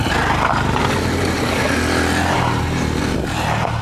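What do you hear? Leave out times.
Trail motorcycles riding past on a dirt track one after another. Their engines rise and fall as each bike approaches, revs and goes by.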